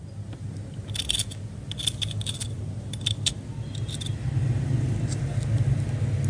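The crispy coating on fried chicken crackles as a fork presses into it, giving a few short, dry crackles in the first half of the clip. A steady low hum runs underneath.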